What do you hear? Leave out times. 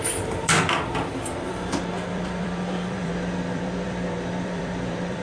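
Steady hum of a Long Island Rail Road M7 railcar heard from inside its small restroom.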